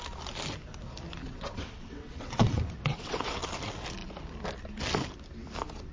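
Handling bagged copper pipe fittings in cardboard store bins: plastic bags crinkling and cardboard rustling in a string of short clicks and scrapes, with one sharper knock about two and a half seconds in.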